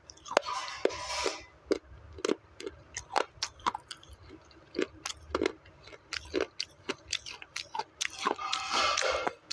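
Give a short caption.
Close-miked crunching and chewing of a clay roti, a thin flat disc of clay.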